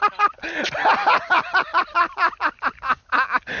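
Men laughing and exclaiming excitedly in quick, repeated bursts.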